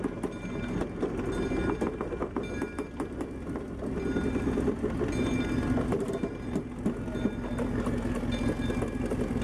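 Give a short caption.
A 1943 Plymouth locomotive and its passenger coach moving slowly past, the engine running steadily and the wheels rolling on the rails.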